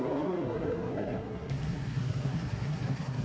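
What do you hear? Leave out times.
Sports-car engines revving and accelerating away, the exhaust note climbing and dropping through several pulls.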